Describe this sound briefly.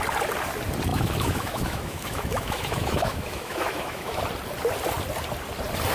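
Shallow lake water splashing as a released fish thrashes and swims off from the shore, with wind buffeting the microphone.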